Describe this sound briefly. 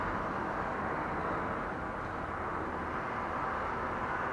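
Road traffic on a wide city road.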